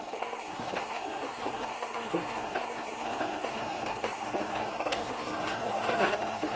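Toei Shinjuku Line electric commuter train heard from inside the car as it runs: a steady rumble of wheels on rail with scattered clicks, which come thicker and a little louder about five and a half to six and a half seconds in.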